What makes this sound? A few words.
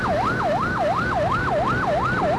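siren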